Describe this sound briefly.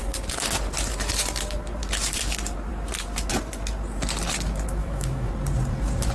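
Plastic instant-noodle wrapper and foil and plastic seasoning sachets crinkling as they are handled.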